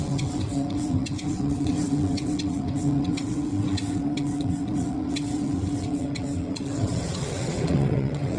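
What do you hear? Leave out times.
Automatic spray painting machine at work.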